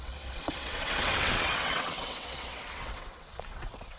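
Tamiya DF-03 electric 4WD RC buggy passing on packed snow: motor and tyre noise that swells to a peak about one and a half seconds in and fades as the buggy drives away.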